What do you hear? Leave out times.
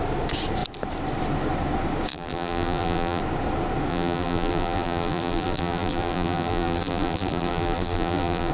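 Steady low rumble of a car's engine and cabin noise heard from inside the car.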